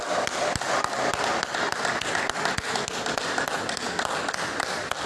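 Table tennis balls clicking off tables and paddles: a quick, irregular run of sharp ticks, about four a second.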